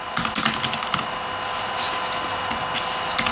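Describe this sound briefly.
Typing on a ZAGGKeys Folio Bluetooth keyboard for the iPad Air.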